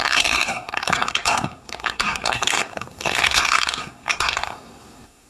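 Caramel candy cubes tipped from a ceramic bowl into a saucepan. They clatter and clink against the pan in several rattling runs over about four and a half seconds, then stop.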